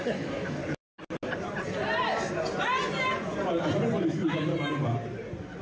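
People talking over one another in a large hall. The sound cuts out for about half a second, about a second in.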